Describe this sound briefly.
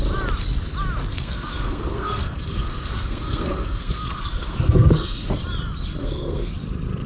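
A stray cat purring loudly, a steady low rumble, while birds chirp in the background.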